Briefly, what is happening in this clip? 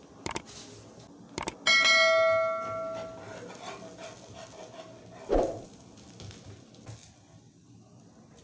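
Metal cookware knocking as a spatula works a frying pan.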